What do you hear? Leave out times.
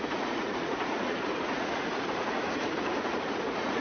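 Broad gauge grain train approaching and passing at speed.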